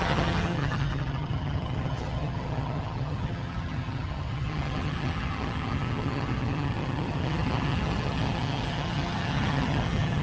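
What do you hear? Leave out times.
Four-wheel-drive engines working hard up a soft beach-sand track, with two spells of steady high revs.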